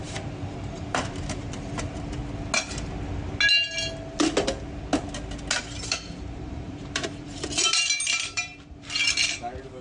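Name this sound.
metalworking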